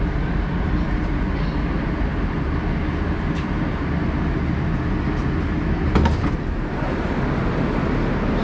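Moscow Metro 'Moskva' train rumbling as it runs into the station, with a short loud knock and clatter about six seconds in as the sliding doors open.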